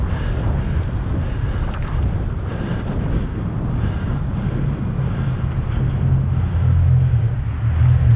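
Wind rushing over the microphone of a moving bicycle, steady throughout, with a low rumble that grows louder toward the end.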